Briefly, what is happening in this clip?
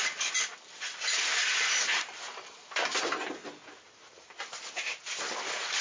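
Handling noise in a car's engine bay while someone searches by hand for the alternator's plug connector.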